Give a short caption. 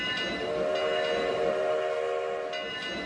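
A diesel locomotive's multi-tone air horn sounds two long blasts.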